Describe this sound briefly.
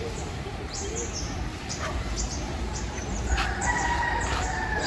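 Rooster crowing.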